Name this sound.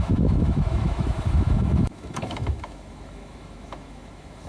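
refrigerator door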